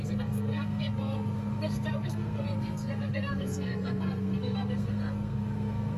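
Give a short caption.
Tractor engine running at a steady pitch, heard from inside the cab as a constant low drone.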